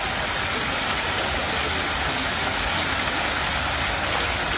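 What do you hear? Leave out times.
Stone sculpture fountain, its water spilling and spraying down into a shallow basin, making a steady rushing splash.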